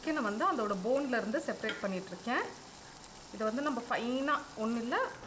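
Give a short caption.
Two steel forks scraping and pulling apart boiled chicken in a stainless-steel bowl, the metal scrapes squeaking and rising and falling in pitch.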